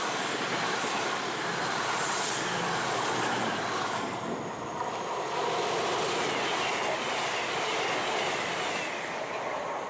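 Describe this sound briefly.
Container freight wagons rolling past close by, their wheels clattering over the rail joints.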